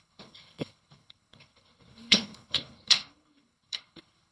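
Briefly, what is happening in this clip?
Racing pigeon cooing.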